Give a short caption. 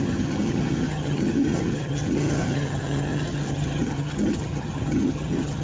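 Off-road dirt bike engines running and revving under load on a rocky trail climb, their pitch rising and falling with the throttle.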